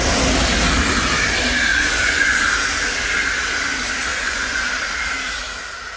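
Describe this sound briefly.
PKP Intercity locomotive-hauled passenger train passing at speed.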